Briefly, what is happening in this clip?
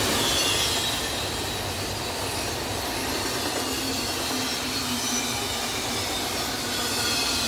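CSX double-stack intermodal freight train rolling past at speed: a steady rumble and roar of steel wheels on the rails, with a faint high-pitched squeal from the wheels.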